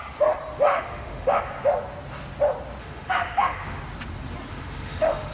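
Husky yelping and barking in short, sharp cries, about ten of them, while it is held up by a chain around its neck. The cries come quickly at first, then pause, and two more follow near the end.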